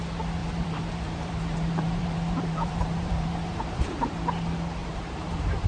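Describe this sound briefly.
Backyard chicken clucking in scattered runs of short, quiet notes, over a steady low hum.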